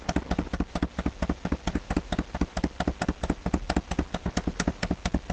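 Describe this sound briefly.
Computer mouse clicking rapidly and evenly, over and over, as it steps a document down.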